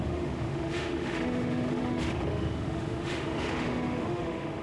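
A ferry's engines droning steadily under way, a low hum with several held tones over a steady rushing noise, with a few brief knocks.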